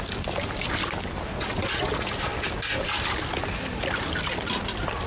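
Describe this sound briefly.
Water being scooped and poured into metal buckets from an open stream: trickling and splashing, with irregular sharp splashes and clinks of the pails.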